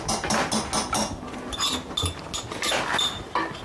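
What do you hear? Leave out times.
Metal utensils clinking and knocking against pots and dishes in a series of irregular taps.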